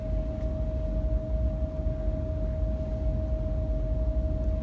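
Steady low rumble with a constant mid-pitched whine through it, unchanging throughout.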